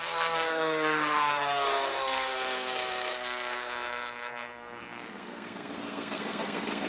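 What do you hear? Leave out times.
Formula V air racers' small Volkswagen-based piston engines driving propellers.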